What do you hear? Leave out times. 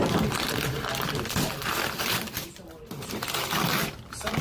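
Brown kraft-paper parcel wrapping being torn and crumpled by hand, in irregular loud rustling bursts with short pauses between them.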